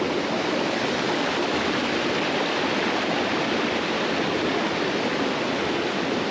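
Waterfall and the shallow rocky stream below it: a steady rush of falling and running water, which dips slightly and then cuts off abruptly near the end.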